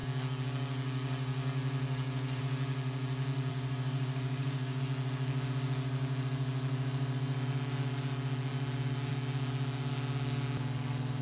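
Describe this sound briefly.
Steady electric hum of a hexacopter drone's motors and propellers, a cluster of held tones that shifts slightly in pitch a few times.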